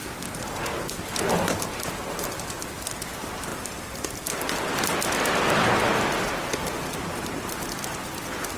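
Wood campfire crackling, with scattered sharp pops throughout. In the middle, a soft rushing swell rises and falls over about three seconds: a wave washing up the beach.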